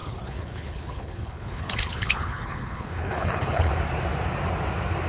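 A small hooked bass splashing at the water's surface as it is lifted out on the line, with water dripping and sloshing, a brief cluster of clicks about two seconds in and a steady low rumble underneath.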